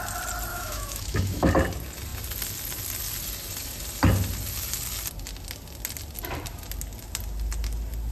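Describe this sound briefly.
Bread frying in a nonstick frying pan with a light sizzle, with a spatula knocking and scraping against the pan and utensils clattering now and then.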